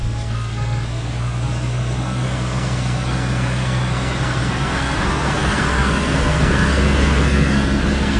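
Toyota Land Cruiser pickup towing an off-road camping trailer drives up a dirt track and past close by, its engine and tyre noise growing louder. It is loudest about six and a half seconds in, then eases as it goes by.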